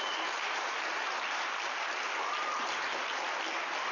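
Audience applauding steadily, breaking in mid-sentence in approval of the speaker's point.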